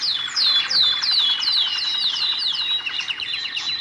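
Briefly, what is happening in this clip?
Birds chirping.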